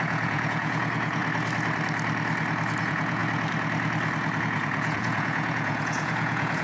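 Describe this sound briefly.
Massey Ferguson tractor's four-cylinder engine running steadily under load as it pulls a two-furrow plough through sod.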